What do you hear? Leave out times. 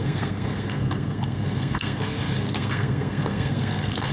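Close-miked eating of whole marinated shrimp: scattered bites, shell crunches and wet chewing and sucking, over a steady low hum.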